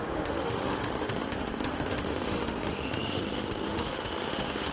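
Radio-controlled model aircraft engine running with a rasping, rapidly pulsing buzz. A faint higher whine swells and falls away in the second half.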